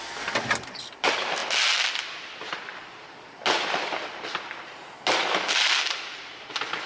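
Aerial fireworks bursting, three times, each burst followed by a second or two of crackling fizz from crackling-star shells that fades away.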